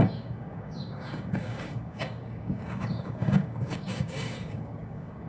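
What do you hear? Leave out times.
Kitchen knife cutting a peeled raw mango on a bamboo cutting board: the blade rasps through the firm flesh, with irregular sharp knocks as it meets the board.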